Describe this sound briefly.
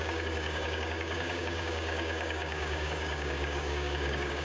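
Small two-stroke Poulan Pro leaf-blower engine running on nitromethane RC car fuel, holding a steady speed.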